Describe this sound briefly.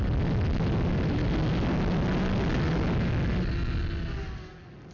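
BMW HP4 superbike's inline-four engine heard onboard on a race track.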